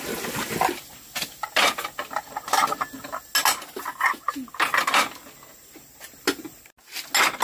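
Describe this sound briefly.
Water splashing as ceramic bowls are rinsed in a stainless steel sink.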